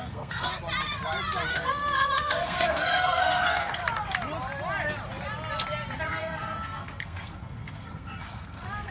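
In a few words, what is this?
voices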